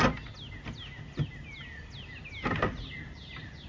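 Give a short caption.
Wooden knocks and a short clatter as the console's panel and speaker are handled against the cabinet.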